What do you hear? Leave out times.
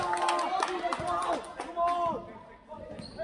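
A basketball bouncing on the hard court floor during play, with players and coaches shouting, the sound echoing in a large sports hall.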